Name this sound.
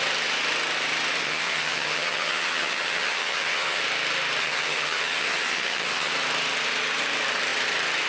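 tractor engine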